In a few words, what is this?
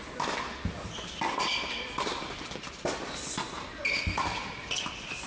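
tennis ball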